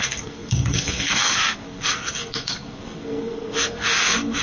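A few faint, sharp clicks from a computer keyboard and mouse during text editing, the strongest pair about two and a half seconds in, with short soft brushing noises between them.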